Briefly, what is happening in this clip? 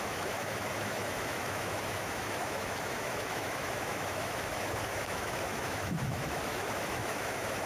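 Steady rush of shallow creek water flowing over a rocky riffle, with a few faint short knocks.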